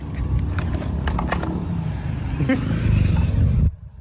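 Cardboard box flap being torn open and a plastic-wrapped motorcycle mirror pulled out: crackling and clicking of packaging, several sharp clicks about a second in and a short squeak near the middle, over a steady low rumble that stops suddenly near the end.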